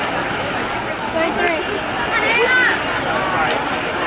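Spectators shouting and cheering on swimmers during a race, with single voices calling out about a third of the way in and again around the middle to late part, over a steady wash of crowd noise.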